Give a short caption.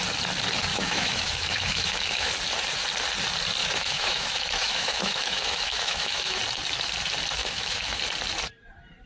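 Small whole fish deep-frying in hot oil in a wok: a steady sizzle, with scattered clinks and scrapes of a metal slotted spoon stirring them.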